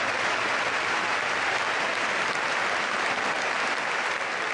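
Large football stadium crowd applauding, a dense, steady clatter of many hands clapping.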